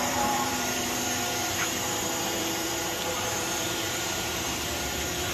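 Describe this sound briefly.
Industrial machinery running with a steady whir and hum, several steady tones over an even noise.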